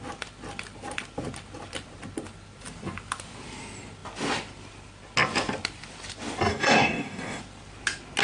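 Metal-on-metal clicks and knocks as a motorcycle front brake caliper is fitted onto its fork leg and its retaining bolts are started by hand. There are light clicks at first, then two sharper clanks in the last few seconds, the second ringing briefly.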